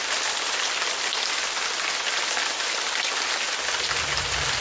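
Steady rain falling on a ribbed metal roof and dripping from its edge, an even hiss with scattered sharper drop hits. A low rumble comes in under it near the end.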